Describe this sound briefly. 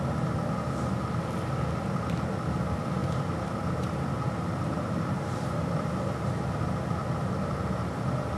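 Steady low rumble and hum of background noise, with a few faint light clicks of a vinyl record and its paper sleeve being handled.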